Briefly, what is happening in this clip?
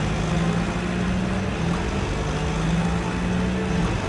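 Truck engine running steadily, a loud low drone that shifts back and forth between two close pitches, laid over a toy army truck.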